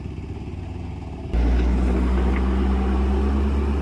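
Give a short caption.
A steady engine drone.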